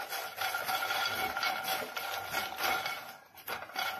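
Silicone spatula stirring makhana (puffed fox nuts) as they dry-roast in a nonstick kadhai: light, irregular scraping and rustling strokes, with a brief pause near the end. The makhana are not yet roasted enough.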